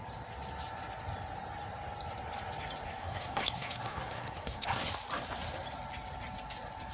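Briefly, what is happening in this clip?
Dogs running about on a patio: light movement noises with a few sharp knocks.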